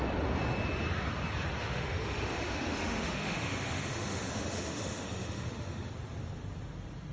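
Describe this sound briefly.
Twin-engine widebody jet airliner passing low overhead.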